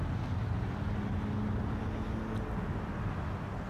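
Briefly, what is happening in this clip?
Road traffic.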